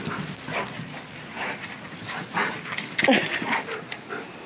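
German Shepherd Dog giving one short yelp while running after a ball, about three seconds in, among fainter scattered noises of its movement and breathing.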